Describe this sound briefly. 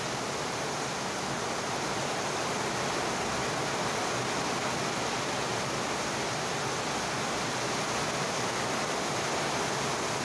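Steady rain falling, an even hiss throughout.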